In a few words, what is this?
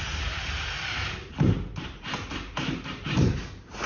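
cordless drill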